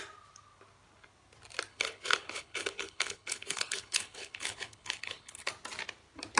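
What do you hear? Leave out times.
Plastic sweet wrappers crinkling and crackling as they are handled, in bursts with scattered clicks between them: a Juzt Jelly cola bottles packet and a Hershey's Kisses foil pouch.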